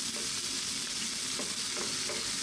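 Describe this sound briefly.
Sliced onion, ginger and garlic sizzling in hot oil in a wok on high heat, with a few short scrapes of a wooden spatula stirring them.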